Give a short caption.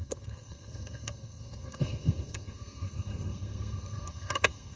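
Scattered plastic clicks and small rattles as the electrical connector on a throttle body is worked loose by hand by its locking tab.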